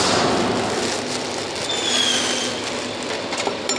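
Steady background noise of a prefab timber-house factory hall, with a faint high falling squeak about two seconds in and a short click just before the end.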